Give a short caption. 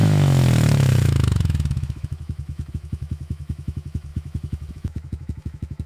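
Honda Trail 125 (CT125) single-cylinder engine through a Yoshimura straight-through Cyclone full exhaust, revved in repeated throttle blips. Between the blips it falls back to a loping idle with each firing pulse audible, and now and then it holds a steady higher speed.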